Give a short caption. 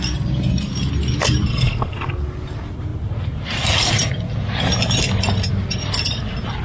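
Climbing rack of metal carabiners and protection clinking and jangling on a harness as the climber moves, in irregular sharp clicks and rattles.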